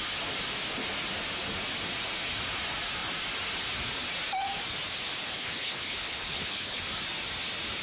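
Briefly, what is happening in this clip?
Wind rushing over the microphone of a camcorder held out of a moving train's carriage window.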